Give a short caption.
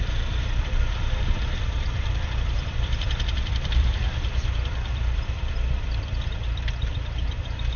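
Cessna 172's piston engine and propeller running steadily, a low drone with wind and rumble heard from inside the cabin.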